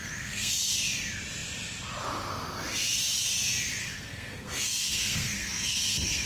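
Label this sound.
human breath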